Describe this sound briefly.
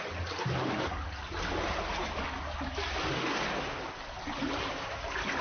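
Kayak paddling: the blades dip and splash in a steady rhythm.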